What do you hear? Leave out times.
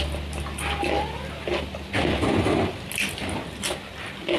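A person eating rice and curry by hand, close to the microphone.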